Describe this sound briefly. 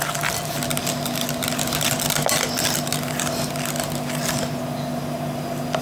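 Wire whisk beating cream cheese and egg in a glass bowl.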